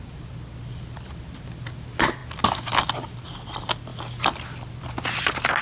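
Plastic Blu-ray case being handled and opened: a sharp snap about two seconds in, a few smaller clicks after it, then the paper insert rustling as it is pulled out near the end.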